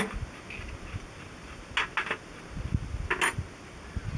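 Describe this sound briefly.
Light metallic clinks of steel tools and parts being handled at a tractor engine's exposed timing gears.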